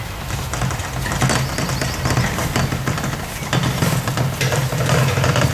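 Grass rustling and crackling in irregular small clicks as a cat rolls and twists on its back in it, over a low steady hum.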